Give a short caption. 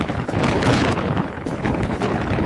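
Wind buffeting the microphone held out of the window of a moving steam-hauled passenger train, over the train's running noise on the rails.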